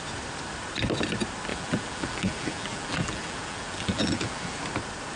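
A handful of separate sharp clicks and small metal knocks from an entry door's paddle latch being fitted back into the door and worked by hand.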